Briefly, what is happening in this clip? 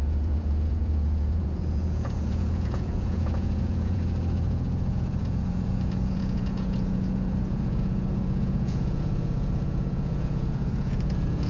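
Regional train running, heard from inside the carriage: a steady low rumble with engine tones that shift in pitch now and then, and a few faint clicks.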